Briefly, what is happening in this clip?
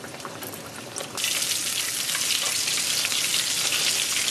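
Flour-dredged fish fillet frying in hot oil on medium-high heat.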